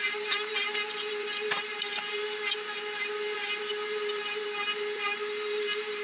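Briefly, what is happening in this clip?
Steady pitched humming whir, like a running motor.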